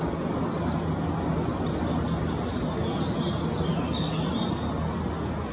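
Steady low hum and rumble, with small birds chirping in short high calls on and off, most in the middle.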